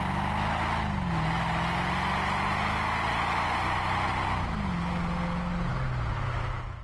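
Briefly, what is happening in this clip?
Mercedes-Benz SL55 AMG's supercharged V8 accelerating through the gears.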